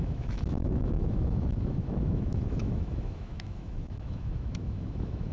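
Strong wind buffeting the microphone over choppy sea, gusting harder about half a second in, with a few faint clicks.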